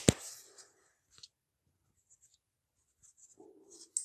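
Three sharp clicks in quick succession right at the start, then faint handling noise and one more click near the end.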